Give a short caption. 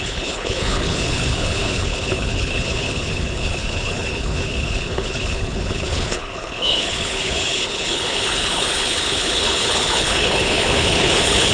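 Wind rushing over a helmet-camera microphone during a parachute descent under an open canopy.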